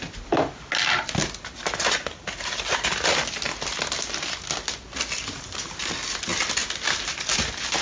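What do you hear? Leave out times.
Thin plastic packaging crinkling and tearing as it is handled and pulled open.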